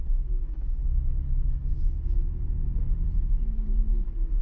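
2021 Ford Bronco Badlands engine running at low speed as the truck crawls over a rocky trail: a steady low rumble, with faint engine tones that rise and fall a little.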